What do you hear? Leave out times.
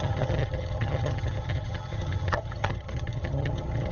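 Road bicycle being ridden, with steady rolling noise from the tyres and drivetrain. Wind buffets the camera's microphone, giving a constant low rumble.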